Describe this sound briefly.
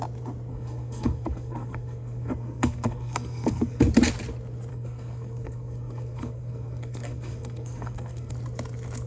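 Fingers handling and tapping a cardboard trading-card blaster box.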